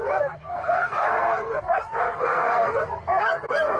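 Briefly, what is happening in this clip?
A harnessed team of Alaskan husky sled dogs barking, yipping and howling over one another without pause, fired up and eager to run before the race start.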